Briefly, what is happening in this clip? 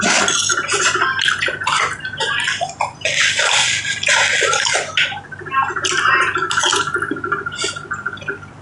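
Close-up chewing and wet mouth sounds of a person eating rice, with a spoon and fork clicking and scraping in a foam takeout container.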